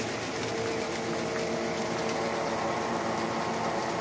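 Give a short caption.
Electric grain auger running with a steady hum, feed grain hissing as it pours from the spout into a mixer wagon.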